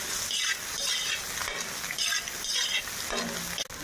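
Slotted steel spatula stirring and scraping shredded vegetables around an iron kadai, about two strokes a second, over a light sizzle of frying, with a couple of sharp taps of metal on the pan.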